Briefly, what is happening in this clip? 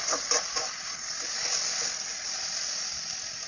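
Chopped tomatoes and onions sizzling in hot oil in a metal kadai, the hiss swelling just after the tomatoes go in.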